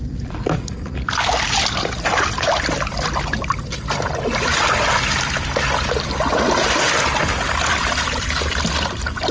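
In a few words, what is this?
gold panning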